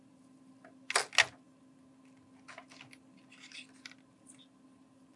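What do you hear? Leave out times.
Clear plastic surgical tubing being uncoiled and handled with gloved hands: scattered light clicks and crackles.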